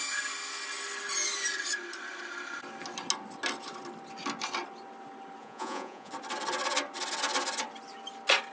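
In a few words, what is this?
bandsaw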